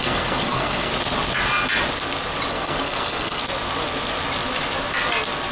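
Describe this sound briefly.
Oil sizzling on a flat griddle as dongeurang-ttaeng patties and a mung bean pancake fry. A few sharp clicks and scrapes of metal tongs and spatula on the griddle stand out.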